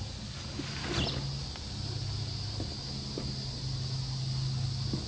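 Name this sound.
insects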